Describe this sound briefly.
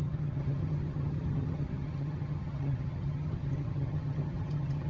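Catless, straight-piped 2015 Ford Taurus engine and exhaust running under way.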